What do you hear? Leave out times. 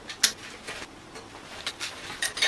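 Irregular clicks, clinks and knocks of metal tools and parts being handled while fitting an engine holder to an engine stand.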